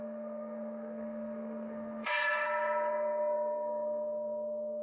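A Buddhist temple bell struck once about two seconds in, ringing with many overtones that slowly fade. A steady ringing tone sounds under it throughout.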